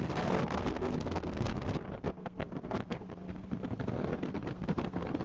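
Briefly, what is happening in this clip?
Motorboat running fast, its engine and the rush of water and wind blending into a loud steady noise, with wind buffeting the microphone.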